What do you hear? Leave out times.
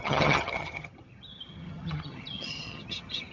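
1950s David Bradley chainsaw engine being turned over on its pull-starter without starting.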